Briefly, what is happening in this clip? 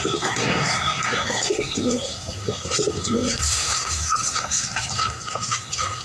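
Domestic racing pigeons cooing in low tones, with the flapping of wings now and then.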